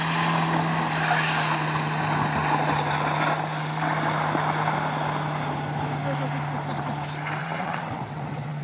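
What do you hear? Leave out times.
A car engine held at high revs as the vehicle ploughs through deep mud.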